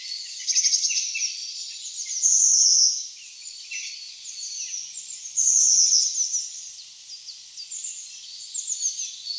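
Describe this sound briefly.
Several songbirds calling in winter woodland.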